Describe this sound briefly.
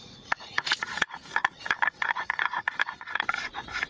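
Stone muller rubbed rapidly back and forth on a textured stone grinding slab (shil-nora), crushing dry-roasted whole spices (mustard seeds, dried red chillies and cumin) with repeated gritty scraping strokes.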